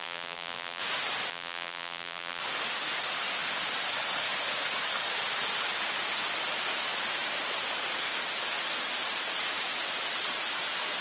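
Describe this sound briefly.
Small waterfall cascading over rock ledges, heard close up as a steady rush of falling and splashing water.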